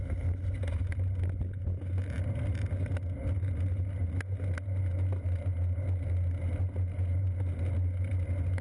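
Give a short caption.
Steady rumble of wind and wet-road vibration picked up by a bicycle's seat-post camera while riding on a rain-soaked street.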